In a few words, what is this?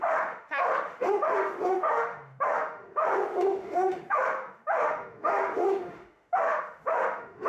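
dog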